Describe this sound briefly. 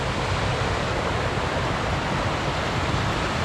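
Mountain stream rushing over rocks: a steady, even noise of running water.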